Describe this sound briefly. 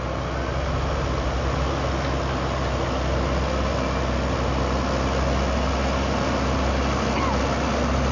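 Diesel engines of JCB backhoe loaders running steadily as the machines drive along the dirt embankment.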